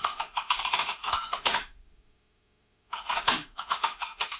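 Typing on a computer keyboard: quick runs of key clicks, with a short pause a little past the middle before the typing resumes.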